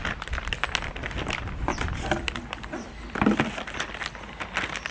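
Clear plastic packaging bag crinkling and rustling in the hands as parts are pulled out of a cardboard box, a quick run of crackles and rustles, over a low rumble of wind on the microphone.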